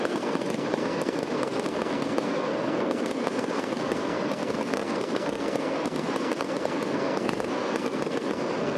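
Aerial fireworks display going off in a dense, continuous barrage of rapid crackling and popping bursts, with no pause.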